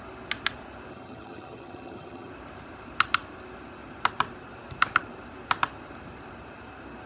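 Short, sharp plastic clicks, mostly in close pairs, five times over a faint background, from hands working a small plastic puzzle or its parts.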